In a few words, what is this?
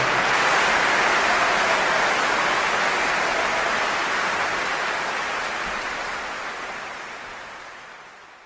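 noise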